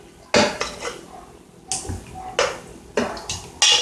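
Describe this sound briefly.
Metal kitchen tongs knocking and scraping inside an aluminium pressure-cooker pot: a run of short, irregular clinks with brief ringing, made while cooked cassava pieces are lifted out into a blender.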